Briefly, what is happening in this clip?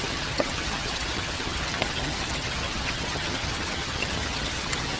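Steady rain falling on dense foliage and a wet path, an even hiss with single drops ticking here and there.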